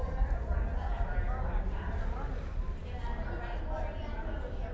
Indianapolis Airport - Indianapolis Departure Lounge
Delayed at Indianapolis Airport.